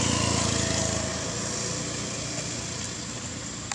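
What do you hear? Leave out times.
A motor vehicle passes by.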